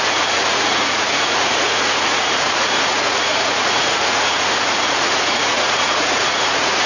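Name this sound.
flowing water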